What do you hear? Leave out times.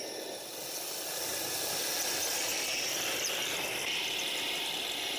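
1/16-scale Taigen Panther PRO RC tank driving over rough forest floor: its electric drive motors and metal gearboxes whirring, and its metal tracks squealing and rattling.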